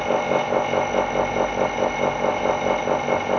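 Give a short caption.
Small vacuum pump on an OCA laminating fixture, running with a steady, rapid, even pulsing hum.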